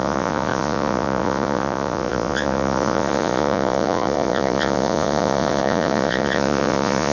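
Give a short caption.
Caterpillar D6T crawler dozer's six-cylinder diesel engine running under load.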